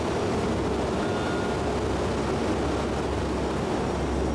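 Steady, loud drone of a C-130 Hercules's four turboprop engines heard from inside the cargo hold, with a deep hum underneath.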